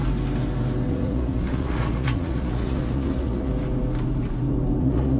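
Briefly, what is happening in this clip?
Heavy diesel machinery running steadily at working speed: a Prime Tech PT175 tracked forestry mulcher with an FAE mulcher head grinding brush, and the engine of an excavator working close by with a grapple. The drone holds an even level throughout.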